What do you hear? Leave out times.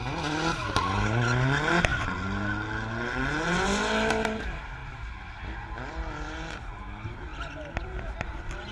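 Drift car's engine revving up and falling back over and over while its rear tyres squeal in long slides.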